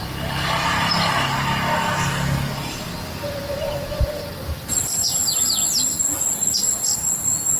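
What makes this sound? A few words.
birds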